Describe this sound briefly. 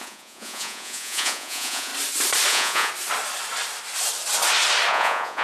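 Thin titanium stove parts scraping and rubbing against each other as they are forced to fit together.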